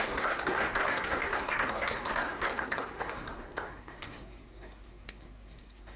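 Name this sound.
applause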